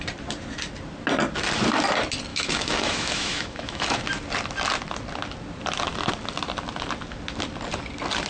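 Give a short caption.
Plastic mailing bag and its inner wrapping crinkling and rustling as they are handled and torn open by hand. The rustling is irregular, with a few sharp snaps.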